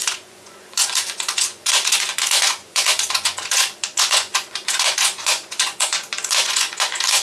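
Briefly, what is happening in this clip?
Plastic lipstick tubes and liquid-lipstick bottles clicking and clacking against each other and a clear acrylic organizer tray as they are picked up and set back in rows. The taps come in quick irregular clusters.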